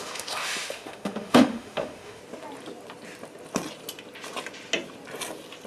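Wooden spoon stirring a thick cheese sauce in a stainless steel pot: wet squishing, with several sharp knocks of the spoon against the pot, the loudest about a second in.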